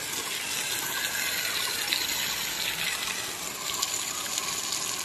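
Garden hose spraying a steady stream of water onto bare soil.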